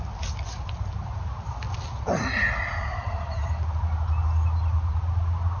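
Footsteps crunching in dry grass and fallen leaves near the start, as a person walks and then sits down, over a steady low rumble. About two seconds in comes a short cry that drops quickly in pitch, followed by a few faint high chirps.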